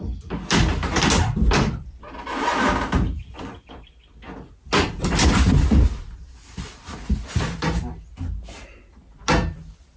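Thumps, knocks and scuffs of a climber's hands and climbing shoes on the holds and wooden panel of a tilted Grasshopper home bouldering board, with a few louder knocks among them.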